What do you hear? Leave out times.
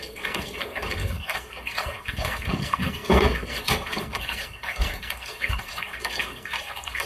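Clocks ticking faintly.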